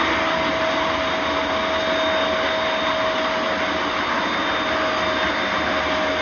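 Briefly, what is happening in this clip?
Running sound of a JR East E231 series 1000 commuter train with renewed traction equipment, heard aboard while the train is in motion. Steady rail and wheel noise.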